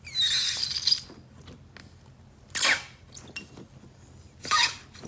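Thick slime being pressed and squeezed by fingers, squishing and crackling in three bursts: a longer one of about a second with some high squeaks, then two short squishes.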